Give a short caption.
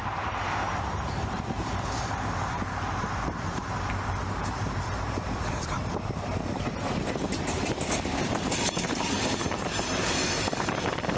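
EMD SD40-2 diesel locomotives of a freight train running, with a steady low engine hum as they approach.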